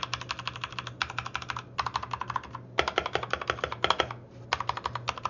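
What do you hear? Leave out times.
Typing on a Redragon K617 Fizz 60% mechanical keyboard with red linear switches: a fast run of key clacks with short pauses.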